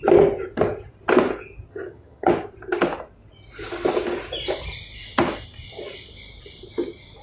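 Resin fountain parts and a figurine being handled and fitted together: a series of light knocks and taps. From about four seconds in a steady high hiss joins them.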